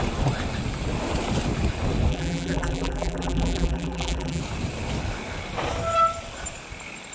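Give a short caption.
Mountain bike ridden along a bumpy dirt singletrack.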